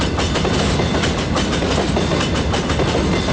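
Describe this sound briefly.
Open-top hopper cars of a unit rock train rolling past close by, steel wheels clicking steadily over the rails with a continuous rumble.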